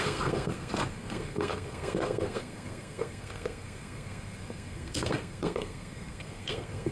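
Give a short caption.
Fabric of a camouflage military bag rustling and scraping as it is handled, its straps pulled. Several sharp clicks come from its plastic buckles and fasteners.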